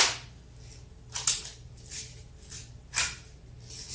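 A single sharp crack of a Daisy 117 Targeteer BB pistol shot right at the start, followed by about five fainter, short, rasping clicks spread over the next few seconds, one louder than the rest about three seconds in.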